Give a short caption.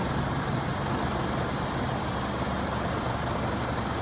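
Helicopter engine and rotor noise, a steady drone with a continuous high-pitched turbine whine over it.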